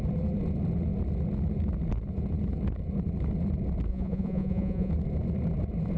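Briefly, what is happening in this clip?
Loud, steady wind rumble on the microphone of a camera mounted on a moving mountain bike, mixed with tyre noise on asphalt.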